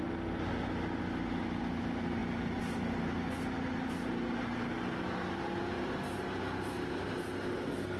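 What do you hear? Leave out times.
A British diesel multiple unit running past with a steady drone and repeated clicks.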